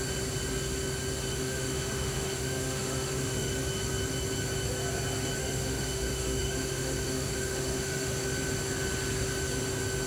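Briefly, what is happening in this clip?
Steady mechanical hum with several high, steady whine tones from a powered-up Mazak FH-5800 horizontal machining center.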